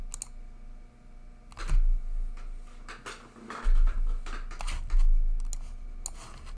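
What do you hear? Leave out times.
Irregular clicking and tapping on a computer keyboard, with a few dull thumps against the desk.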